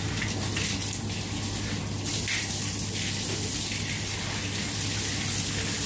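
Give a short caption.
Water spraying from a garden hose onto the walls and paving, a steady hiss with a few sharp knocks.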